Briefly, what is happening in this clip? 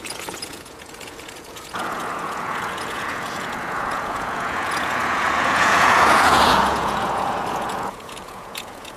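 A car driving past on the road.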